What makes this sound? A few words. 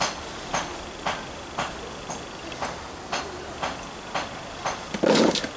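potatoes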